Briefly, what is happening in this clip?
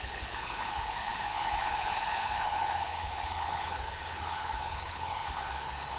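Handheld hair dryer running steadily, blowing on a dog's coat: a continuous rush of air with a steady whine through it.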